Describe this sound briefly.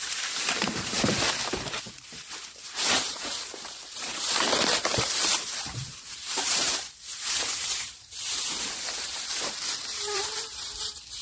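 Black plastic trash bag rustling and crinkling in irregular bursts as it is handled and opened.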